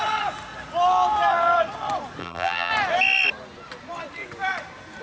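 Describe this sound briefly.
Several people shouting and yelling during a football play, their calls overlapping in bursts.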